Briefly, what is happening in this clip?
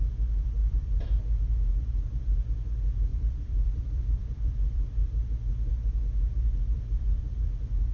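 Jeep Wrangler's engine idling steadily while parked.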